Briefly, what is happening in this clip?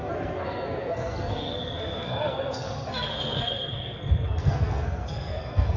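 Volleyballs being hit and bouncing on a hardwood gym floor, a run of irregular knocks that echo around a large hall, mixed with players' voices. Short high squeaks come several times.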